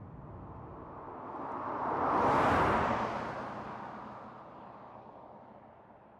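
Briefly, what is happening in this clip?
A car passes close by at road speed.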